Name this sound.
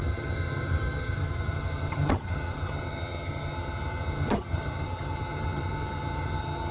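LED whip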